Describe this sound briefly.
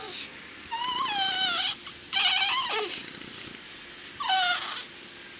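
Newborn baby squeaking in her sleep.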